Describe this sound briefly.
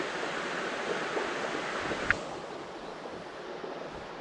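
Shallow, clear upstream river babbling steadily over stones.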